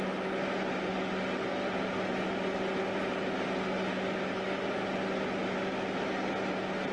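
A steady engine-like drone: a constant low hum over an even wash of noise, unchanging throughout.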